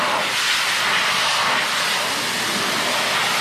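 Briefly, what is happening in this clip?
High-velocity pet dryer blowing a steady rush of air through its hose and nozzle onto a wet dog's coat.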